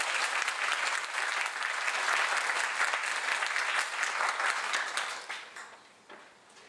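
Audience clapping in applause for a speaker being welcomed on stage, dense and steady, then dying away near the end.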